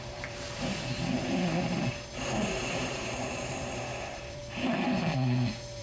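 A person snoring: a long, rough snore about a second in and a louder one near the end.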